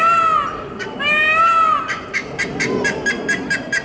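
Two drawn-out, rising-and-falling wailing calls, each just under a second long. Then, from about halfway, a helmeted guineafowl gives a rapid run of sharp clicking chatter, about five calls a second.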